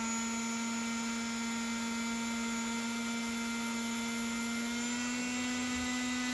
Sound effects > Objects / House appliances
TOOLPowr-Samsung Galaxy Smartphone, CU Fine Tool, Start, Run in Various Speeds, Low to High to Low, Shut Off Nicholas Judy TDC
A fine tool start, run in various speeds low to high to low and shut off.